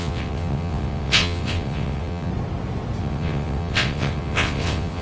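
Steady low room hum with a few short clacks and knocks of objects being handled: one about a second in and a quick cluster around four seconds in.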